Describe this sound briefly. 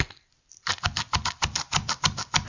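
Felt-tip markers being worked.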